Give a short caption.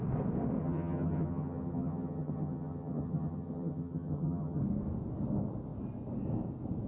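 Rolling thunder from a dry thunderstorm.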